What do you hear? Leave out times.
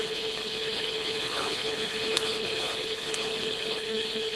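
A steady electrical hum on one pitch over an even hiss, with three faint clicks.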